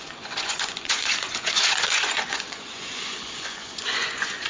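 Foil drink-powder sachet crinkling and crackling as it is handled and opened, loudest about two seconds in, then a softer steady hiss near the end as the powder is poured into a glass of water.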